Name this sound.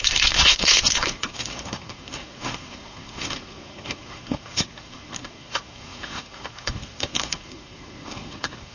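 hand saw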